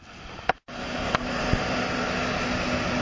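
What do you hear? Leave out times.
Towing motorboat running at speed, its engine hum under a loud steady rush of wind and spray on the microphone.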